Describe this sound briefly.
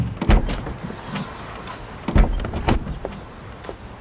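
An orange McLaren's twin-turbo V8 runs as the car drives up and slows to a stop, its note rising and falling.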